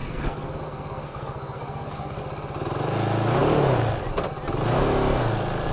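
Motorcycle engine running at low revs, then revved up and back down twice from about three seconds in. There is a single sharp knock between the two revs.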